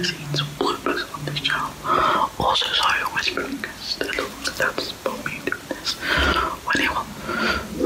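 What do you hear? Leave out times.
A boy whispering close to the microphone almost without pause, with only a few brief voiced sounds.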